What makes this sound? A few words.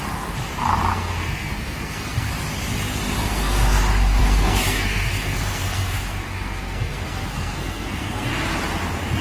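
construction machinery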